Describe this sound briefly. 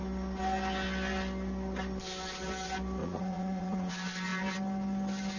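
Jointer (surface planer) running with a steady motor hum while pine beams are passed over its cutterhead.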